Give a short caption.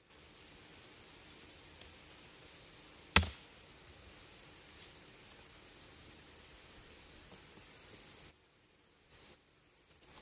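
Steady high chirring of field insects, with four sharp knocks from handling the wooden beehive.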